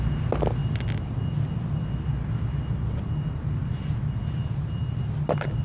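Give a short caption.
A vehicle's reversing alarm beeping over a steady low engine rumble.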